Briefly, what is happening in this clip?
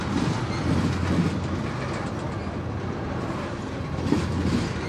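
Freight cars rolling past on the rails in a steady run, wheels clacking over the rail joints.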